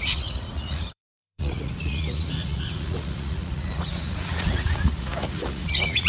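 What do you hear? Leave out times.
Birds chirping and calling over a low outdoor wind rumble.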